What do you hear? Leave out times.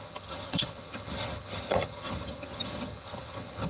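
Shortened manual gear lever being moved through the gate.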